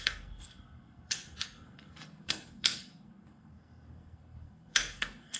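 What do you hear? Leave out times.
Click-type torque wrench tightening loose cylinder head bolts: about a dozen sharp metallic clicks in a few irregular groups, from the wrench ratcheting and clicking off at its set torque.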